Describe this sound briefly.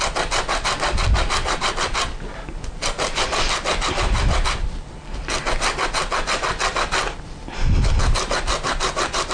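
Orange peel being grated on a flat stainless-steel hand grater: fast rasping strokes in runs broken by short pauses, with a few dull knocks along the way.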